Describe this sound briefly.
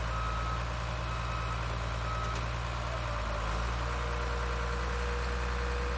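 Crawler tractor's diesel engine running steadily under load while towing a motor grader.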